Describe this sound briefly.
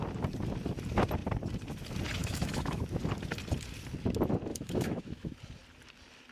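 Wind buffeting the microphone of a camera mounted on a mountain bike, over the rattle of the bike and its knobby tyres rolling across slickrock and rocky dirt, with frequent sharp knocks as it hits rock edges.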